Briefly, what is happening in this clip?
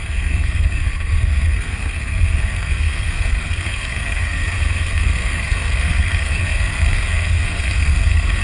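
Low rumble of wind buffeting a roof-mounted camera on a Toyota Tacoma pickup driving fast on a dirt trail, mixed with the truck's running and road noise. The level swells and dips without a break.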